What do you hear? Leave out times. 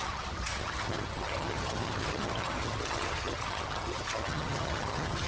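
Water splashing from a swimmer doing front crawl: arm strokes and a flutter kick churning the pool surface in a continuous, irregular wash of small splashes.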